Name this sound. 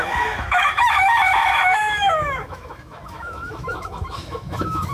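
rooster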